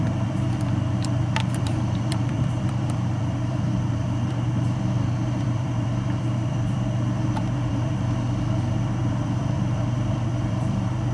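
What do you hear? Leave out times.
Steady low mechanical hum with several fixed tones, unchanging throughout.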